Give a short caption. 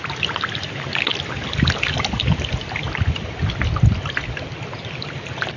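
Fish thrashing in shallow muddy water: many quick small splashes and drips.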